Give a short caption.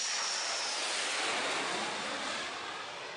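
A Sukhoi Su-27/30 fighter's twin AL-31F turbofan engines pass low overhead on landing approach.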